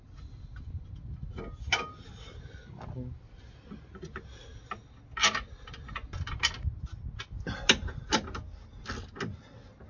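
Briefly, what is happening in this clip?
Irregular metallic clicks and knocks of suspension parts and bolts being handled and fitted under a van, over a low steady rumble.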